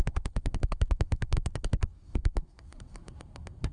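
A cheap high-voltage spark module arcing against a pop-pop snapper as a fast, even crackle of electric snaps, about fourteen a second. It stops about two seconds in, leaving a few single snaps after. The snapper does not go off, which is put down to it being conductive.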